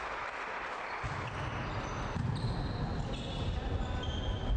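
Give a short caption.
Indoor volleyball game sounds in a gym: ball hits and sneakers squeaking on the court floor, with players' voices.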